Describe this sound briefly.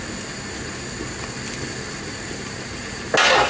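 Metal spoon clinking against a metal oven tray and wire rack.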